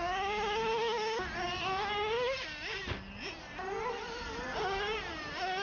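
Traxxas Revo 3.3 nitro RC monster truck's small two-stroke glow engine running at a high-pitched buzz, its note rising and falling constantly with the throttle as the truck drives, with a brief drop a little past two and a half seconds in. The engine is new and still being run in.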